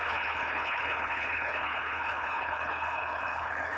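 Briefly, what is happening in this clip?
Farm tractor's diesel engine running steadily as it pulls a tine cultivator through the field, growing a little fainter as it moves away.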